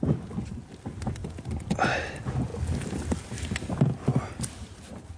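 Irregular wet patter and small knocks, with a brief splash about two seconds in: water dripping and splashing.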